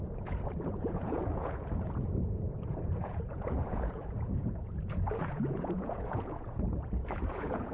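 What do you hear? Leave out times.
Rough sea heard from inside a boat's cabin: water sloshing and slapping against the hull in irregular surges over a constant low rumble.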